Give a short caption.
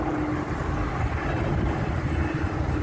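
Strong gusty wind ahead of a thunderstorm, buffeting the microphone with a steady rushing and rumbling noise.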